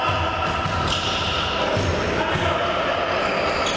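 A volleyball bouncing on a sports hall's wooden floor, a few dull thumps, over the murmur of voices in a large, echoing hall.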